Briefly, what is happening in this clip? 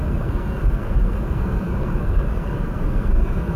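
Car driving, its road and engine noise heard from inside the cabin as a steady low rumble.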